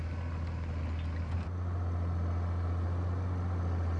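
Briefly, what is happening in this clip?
International Harvester 5088 tractor's diesel engine running steadily under load while pulling a five-bottom moldboard plow, a constant low drone.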